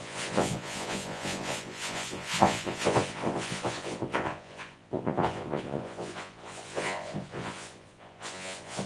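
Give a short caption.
Sheets of paper rustling and crackling as they are handled and rolled, with irregular light knocks and clicks throughout.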